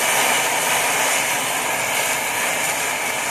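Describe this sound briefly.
Rows of standing matchsticks burning, their heads catching one after another in a steady fizzing hiss.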